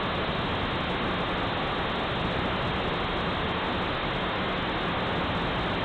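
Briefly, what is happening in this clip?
Heli-Max 230 Si quadcopter's motors and propellers picked up by its own onboard camera microphone: a loud, steady rushing noise with a faint hum underneath, cutting in suddenly at the outset.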